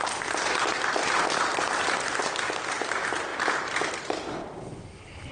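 Congregation applauding, a dense patter of clapping that dies away near the end.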